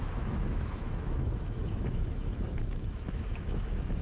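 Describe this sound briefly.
Wind buffeting an action camera's microphone on a moving bicycle: a steady low rush.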